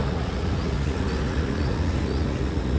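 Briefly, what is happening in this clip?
Road traffic.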